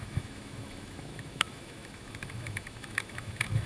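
Scattered light clicks and taps with soft low thuds of footsteps, from someone walking in kit through wet scrub.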